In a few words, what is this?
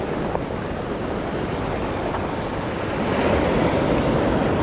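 ocean waves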